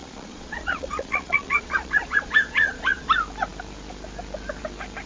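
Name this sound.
puppies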